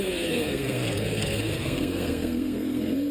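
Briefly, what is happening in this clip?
Motocross dirt bike engine under way on a dirt track, its revs climbing and dropping several times as the rider works the throttle.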